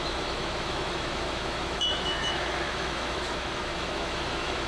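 Steady rushing room noise with a low hum, and one short, high-pitched clink about two seconds in.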